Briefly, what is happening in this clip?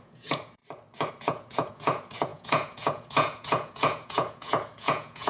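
Global Pro chef's knife chopping carrot on a wooden cutting board, knocking the board with each stroke.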